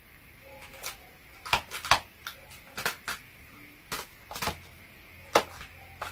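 Paper dragon puppet's folded-paper jaws snapping: about a dozen sharp, irregularly spaced clicks.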